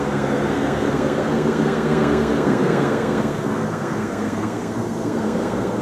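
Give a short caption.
Several 500cc single-cylinder speedway motorcycles racing round the track, their engines running together in a steady, overlapping drone.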